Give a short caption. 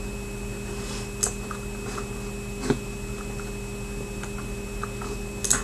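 Sparse light clicks.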